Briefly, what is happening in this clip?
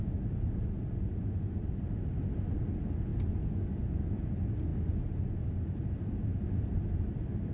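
Steady low roar of a Boeing 787-9 airliner in flight, heard inside the cabin: engine and airflow noise.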